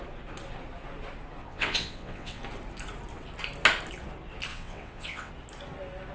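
Close-up eating sounds: wet chewing and mouth clicks of someone eating rice and omelette by hand, with two louder sharp clicks about two and four seconds in.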